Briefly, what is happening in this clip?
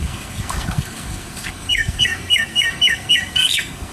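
Water splashing and trickling.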